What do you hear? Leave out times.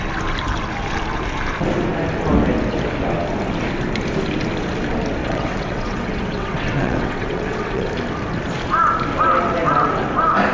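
Water running and trickling steadily, with faint visitor voices.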